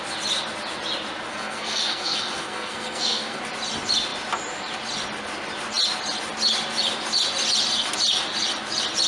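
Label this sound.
brush scrubbing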